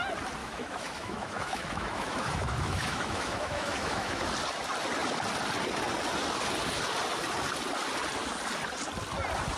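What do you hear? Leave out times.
Small waves washing and sloshing in shallow surf along a rocky shoreline, close to the microphone, with some wind on the microphone.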